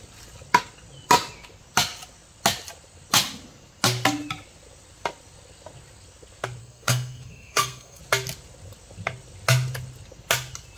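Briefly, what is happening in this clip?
A machete chopping and trimming bamboo.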